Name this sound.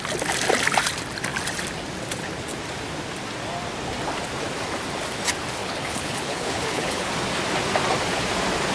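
fish splashing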